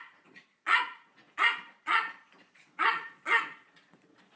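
A small dog barking six times in quick succession, sharp, high-pitched yaps while playing with another small dog.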